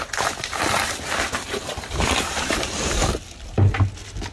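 Padded paper mailer crinkling and rustling as it is handled and a box is pulled out of it, with a thump about four seconds in.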